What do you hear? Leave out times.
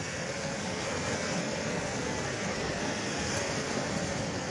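Freight train of Eaos open wagons passing at speed: a steady, unbroken noise of the wagons' wheels running over the rails.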